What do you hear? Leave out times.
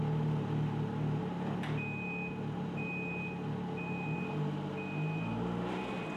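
Ski-Doo snowmobile's Rotax engine idling.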